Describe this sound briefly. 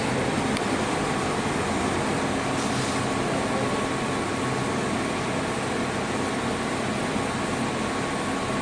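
Steady room hum of a running cooling fan, with a faint steady high whine over it.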